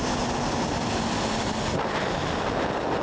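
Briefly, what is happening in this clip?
Yamaha Raptor 700 quad riding at a steady cruising speed, its single-cylinder engine holding one steady note under heavy wind rush on the microphone.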